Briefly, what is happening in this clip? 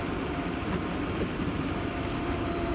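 Mahindra Earthmaster SX90 backhoe loader's diesel engine running under load as the backhoe digs and swings. A steady whine comes and goes and shifts in pitch as the arm is worked.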